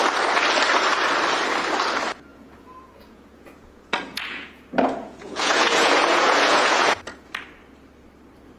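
Snooker audience applauding in two bursts, each cut off abruptly, with a few sharp clicks of snooker balls being struck in between.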